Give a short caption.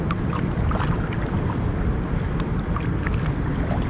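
Water lapping and splashing against a small boat moving over calm sea, with small irregular splashes over a steady low rumble.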